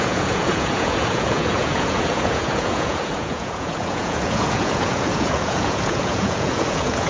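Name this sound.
stream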